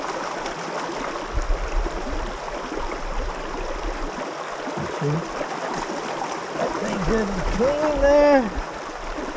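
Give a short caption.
Steady rush of a shallow river flowing over gravel, with water sloshing in a bucket as a sluice's miner's moss mat is rinsed in it.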